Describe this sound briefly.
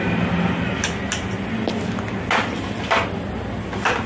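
Kitchen utensils clicking: a plastic spoon tapping against a ceramic bowl and a steel mixing bowl as paste is scraped off. There are about eight short, sharp taps at uneven intervals.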